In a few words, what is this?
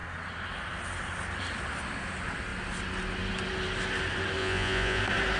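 ambient noise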